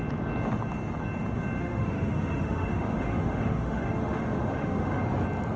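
Steady low rumble of a distant diesel freight train on the line, not yet in view.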